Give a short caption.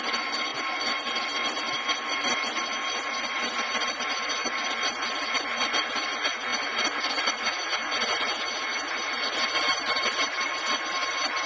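Metal lathe fitted with a Globe milling attachment running, its spindle turning a 14-inch aluminium faceplate: a steady machine whine with several high tones over a dense hiss.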